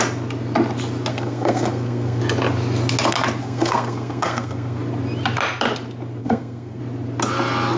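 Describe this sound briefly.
Keurig single-serve coffee maker being loaded and run.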